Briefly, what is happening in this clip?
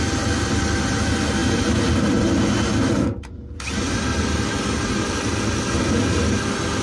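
Power drill steadily spinning a flexible rotary cleaning rod inside a dryer vent duct.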